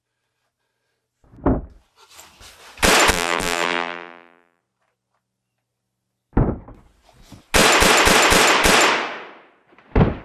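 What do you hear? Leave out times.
Handgun fired in quick volleys.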